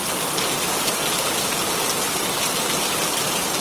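Steady rain falling, an even wash of sound with no breaks or changes.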